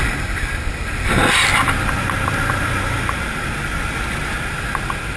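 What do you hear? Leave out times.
Jeep Wrangler engine running at low revs as it crawls slowly up over slickrock, a steady low rumble.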